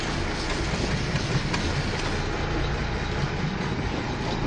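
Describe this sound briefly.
Sportfishing boat's engine running steadily with wind and water noise.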